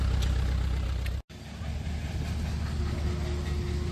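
Engine idling steadily with a low rumble. The sound cuts out for an instant about one and a half seconds in, then resumes.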